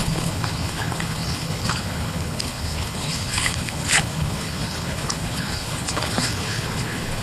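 Hands working a raw squid on a wet wooden chopping block, pulling the head and tentacles out of the body: soft wet handling noises with a few sharp clicks, spaced about a second apart, in the second half. A steady low hum lies under it, and the sound cuts out for an instant near the start.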